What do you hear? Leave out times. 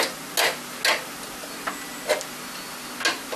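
Metal pliers clicking and tapping against small nuts on the back of a computer case as the nuts are tightened onto the reservoir's mounting screws.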